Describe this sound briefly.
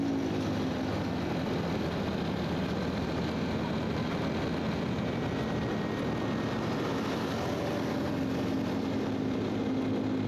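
Motorcycle engine running under way.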